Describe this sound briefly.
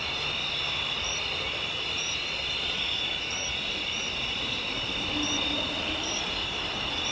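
Night chorus of crickets.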